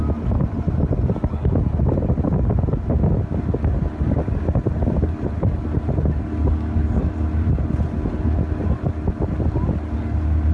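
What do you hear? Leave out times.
Motor of a river launch running steadily at cruising speed, with wind buffeting the microphone throughout.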